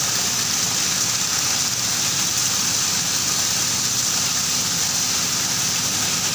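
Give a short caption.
Corn mill running steadily: a loud, continuous drone of the engine driving it, with a constant grinding hiss, unchanged throughout.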